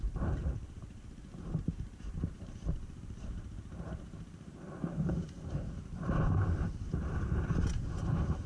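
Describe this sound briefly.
Stels Guepard 850 ATV engine running and revving unevenly, with scattered knocks and rattles.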